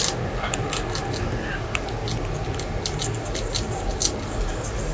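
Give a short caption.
Rat nibbling a cheese snack: faint, irregular little crunching clicks over a low steady rumble.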